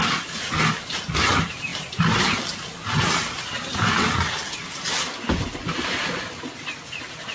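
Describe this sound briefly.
Ducks calling and moving about, with some splashing, in short irregular bursts.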